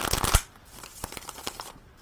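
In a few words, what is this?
playing cards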